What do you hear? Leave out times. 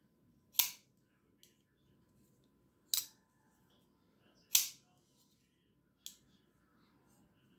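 Damned Designs Djinn XL folding knife being flipped open with its front flipper and closed again, over and over.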